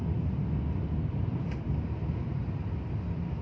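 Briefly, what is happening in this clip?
Steady low rumble inside a Shinkansen bullet train's cabin at speed.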